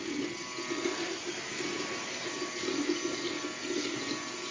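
Electric facial cleansing brush humming as it scrubs lathered, wet skin, its hum wavering as it is moved over the face, over a watery hiss.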